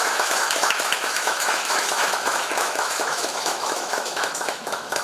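Audience applauding: many hands clapping, starting suddenly and tapering off slightly toward the end.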